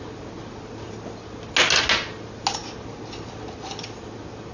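Measuring spoon clicking and scraping against a small yeast jar as dry yeast is scooped out and tipped into a bowl: a quick rattle of clicks a little under two seconds in, then a few single light clicks.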